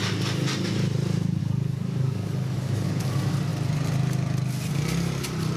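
An engine runs steadily at idle, a low, even drone. A few light clicks and scrapes come from fruit being cut by hand, near the start and again near the end.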